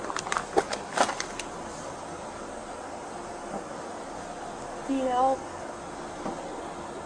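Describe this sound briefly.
Knocks, clunks and rustling from handling a patrol car.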